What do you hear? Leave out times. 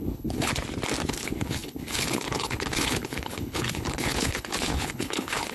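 A paper food pouch being torn open and handled.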